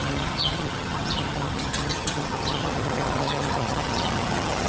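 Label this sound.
bird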